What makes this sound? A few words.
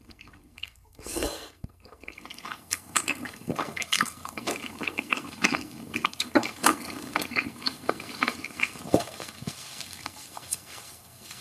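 eating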